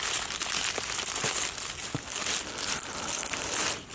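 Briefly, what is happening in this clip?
Dry leaf litter and twigs rustling and crackling as a hand works through them and picks a mushroom out of the forest floor, with irregular sharp crackles.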